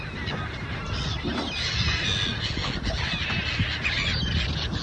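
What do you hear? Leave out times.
A flock of seagulls calling, many short overlapping cries throughout, over a steady low rumble. The gulls are working a shoal of feeding fish.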